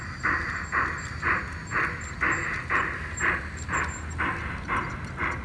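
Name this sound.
model train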